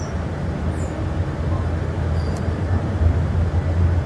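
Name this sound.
rumble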